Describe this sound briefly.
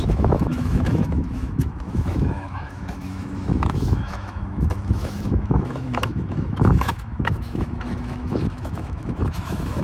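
Clicks and knocks from assembling a foam RC model warbird: metal wing spar tubes and foam wing and fuselage parts being handled and fitted together.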